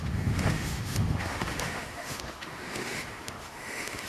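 Wind buffeting the microphone as a low rumble, strongest in the first second and a half, with irregular footsteps on a sandy path through dune grass.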